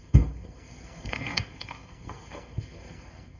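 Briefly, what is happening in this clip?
Golden retriever puppy shifting and rolling over on a hardwood floor: a few scattered soft thumps and clicks.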